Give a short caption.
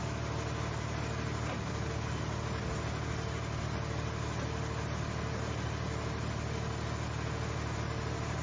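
Gasoline engine of a mobile car-scrap baler running steadily as it drives the hydraulic grab and press.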